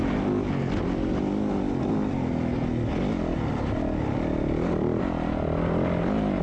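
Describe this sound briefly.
2020 Yamaha YZ450F's single-cylinder four-stroke engine running hard on a dirt-bike ride, its revs rising and falling over and over.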